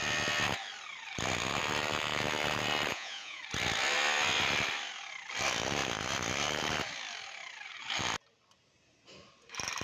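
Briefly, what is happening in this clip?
An electric rotary hammer with a chisel bit chipping into a concrete and plaster wall.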